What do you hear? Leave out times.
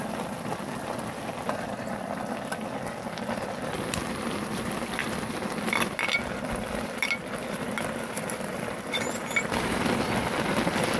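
Ramyun broth bubbling on a cast-iron cauldron-lid griddle, a steady hiss that grows louder.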